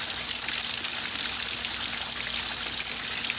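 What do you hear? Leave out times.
Garden rock waterfall, thin streams of water falling over stacked stones and splashing steadily into a koi pond, with many small splashes and a faint steady low hum underneath.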